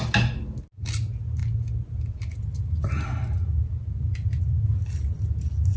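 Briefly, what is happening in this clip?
Metal kitchen tongs clicking and knocking against a stainless steel pan as slabs of pork spareribs are turned in simmering sauce.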